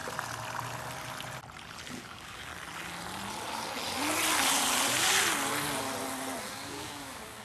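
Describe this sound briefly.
RC speedboat's twin Racerstar 2205 brushless motors and cut-down propellers running at half throttle, a motor whine that rises and falls in pitch over a steady wash of prop and water noise.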